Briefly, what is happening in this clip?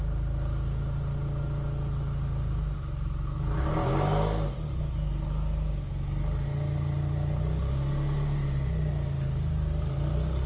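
Subaru WRX's turbocharged 2.0-litre flat-four running through an axle-back muffler delete, a steady low exhaust note as the car reverses slowly toward the microphone. Three brief throttle blips rise and fall in pitch.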